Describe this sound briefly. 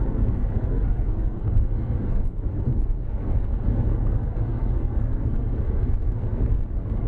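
Steady road noise heard inside a car cruising at highway speed, about 65 mph: a low, even drone of tyres and engine with no change in pace.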